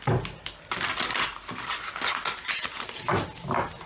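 Hands shuffling a deck of large tarot cards: a string of irregular short slaps and rustles as the cards are worked together.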